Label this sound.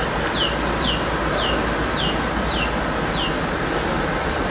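bird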